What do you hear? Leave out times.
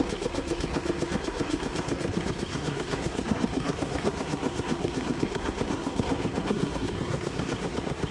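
Eicher single-cylinder air-cooled diesel engine running a flat belt drive.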